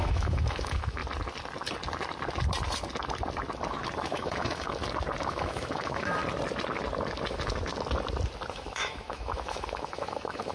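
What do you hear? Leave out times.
Coconut-milk curry bubbling at a boil in a wok.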